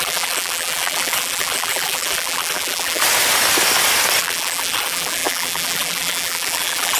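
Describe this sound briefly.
Steady rain falling: a dense, even hiss with many scattered separate drips.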